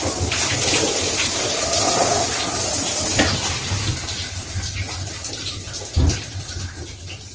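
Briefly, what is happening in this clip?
Shower spray running and splashing on hair and body, a steady hiss with uneven splashes.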